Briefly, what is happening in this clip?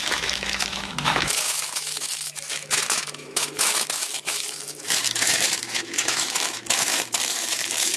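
Newspaper being crumpled and crinkled by hand as it is wrapped tightly around a sweet potato, in quick irregular rustles throughout.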